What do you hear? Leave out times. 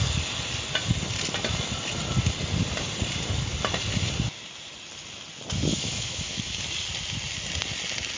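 Fat sizzling in a steel frying pan over a small wood fire, with small crackles and low rumbling gusts.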